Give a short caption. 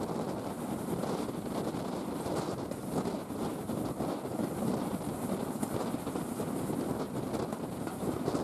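Wind and running noise rushing past a steam locomotive's cab side at speed.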